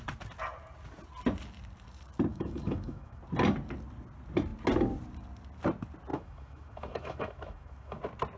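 A car wheel being fitted back onto the rear hub: a string of irregular knocks and metallic clinks as the wheel is set on the studs and the lug nuts are put on by hand. The loudest knocks come about three and a half and four and a half seconds in.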